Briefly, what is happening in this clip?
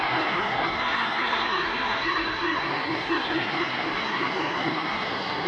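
Boeing 767 airliner's twin jet engines running at high power as it rolls along the runway: a loud, steady jet noise with a held hum and a thin high whine.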